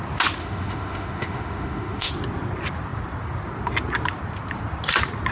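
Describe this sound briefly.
Palmetto State Armory PTAC AR-15 rifle in 5.56/.223: a few sharp metallic clicks as the action and magazine are worked after a failure to feed.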